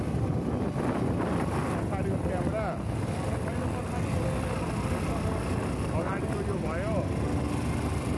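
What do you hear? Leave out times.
Bajaj Platina motorcycle running along the road with three riders aboard, its engine and road noise mixed with wind on the phone's microphone.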